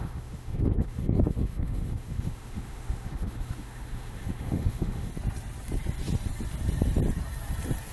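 Mercedes-Benz SL convertible rolling slowly into a driveway at low engine speed, with an uneven low rumble that swells and fades over it.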